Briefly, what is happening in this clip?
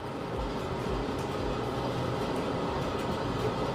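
Stronghold S7 coffee roaster running with a steady whirring noise from its fan and turning drum, late in the roast after first crack, just before the beans are dropped.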